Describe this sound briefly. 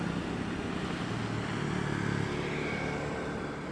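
Intercity coaches and other road traffic passing.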